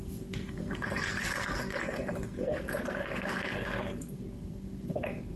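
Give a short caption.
Sugar water trickling faintly as it is poured slowly down a straw into a glass vase, coming and going in a few soft spells.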